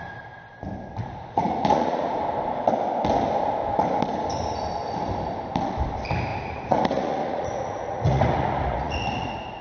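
A squash57 (racketball) rally on a squash court: the ball cracks off rackets and walls in quick succession, each hit echoing in the court. A couple of softer hits come first, then the rally speeds up about one and a half seconds in, with short shoe squeaks on the wooden floor between the hits.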